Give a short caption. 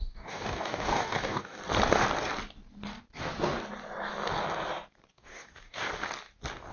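Packaging crinkling and rustling in irregular stretches as potted plants are unwrapped and lifted out of a shipping box.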